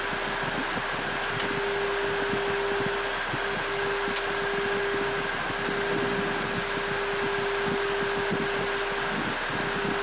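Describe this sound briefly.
Steady flight-deck noise of an Airbus A320 on final approach: a hiss of airflow with a constant hum that briefly drops out several times, and a few faint clicks.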